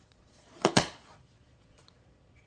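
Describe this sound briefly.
Scottish terrier puppy playing with and mouthing toys: scattered soft clicks, rustles and chewing.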